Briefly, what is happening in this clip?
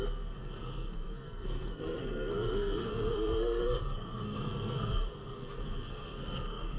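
Yamaha YZ250 motocross bike's engine revving hard and easing off again and again as it is ridden around a dirt track, heard from the bike with a steady low wind rumble on the microphone. Short knocks and clatter come through at intervals.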